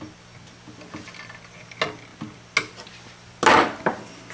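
Small metallic clicks and taps of hand tools on capacitor leads and solder terminals in a tube-radio chassis while a lead is wrapped onto a terminal, with a louder rattle about three and a half seconds in. A faint steady low hum runs underneath.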